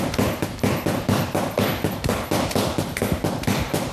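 Arnis stick striking a hanging bag in rapid abanico fan strikes: a steady run of sharp knocks, about five a second, with the pace pushed a little faster near the end of a one-minute speed drill.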